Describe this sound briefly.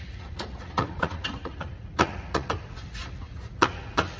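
Sheet-metal exhaust heat shield on a Mercedes Sprinter being worked up into place by hand, scraping and clattering against the exhaust and underbody in irregular taps and knocks.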